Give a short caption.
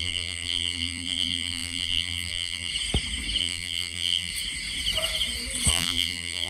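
A steady chorus of insects chirping in rapid, even pulses, with a few brief rustles of dry grass and stalks.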